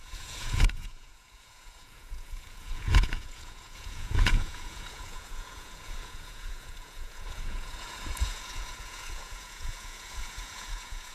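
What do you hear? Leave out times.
Sea water washing and splashing against shore rocks.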